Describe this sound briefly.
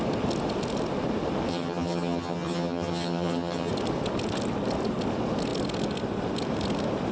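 Riding a 2016 Zero DSR electric motorcycle at a steady road speed: no engine note, just a continuous rush of wind and tyre noise with a faint steady hum. Frequent small rattles and ticks run through it.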